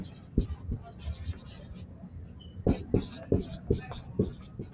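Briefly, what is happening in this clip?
Dry-erase marker writing on a whiteboard.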